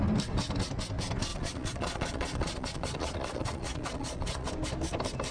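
Rapid, even clicking of a ratchet wrench running down the bolts of a bolt-in ball joint on the upper control arm.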